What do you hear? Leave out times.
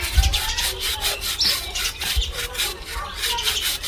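Stiff-bristled three-sided chain brush scrubbing a Royal Enfield Meteor 350's cleaner-soaked drive chain.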